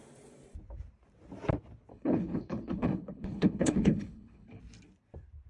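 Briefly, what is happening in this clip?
Scattered knocks, clanks and clicks as a new band blade is handled and seated on the blade wheels of a Norwood HD36 bandsaw mill and the wheel covers are worked shut.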